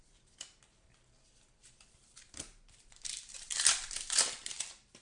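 Foil trading-card pack wrapper being torn open and crinkled, with a dense rustle a little past the middle. Before it come a couple of short sharp taps.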